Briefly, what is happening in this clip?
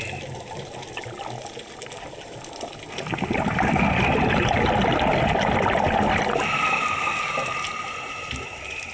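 Scuba diver breathing through a regulator underwater.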